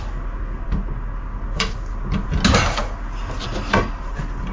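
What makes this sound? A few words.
cordless drill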